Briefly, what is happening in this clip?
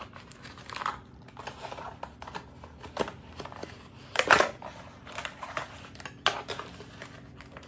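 Pleated lampshade rustling and crinkling as hands spread its folds open and fit it onto its wire frame, with irregular crackles.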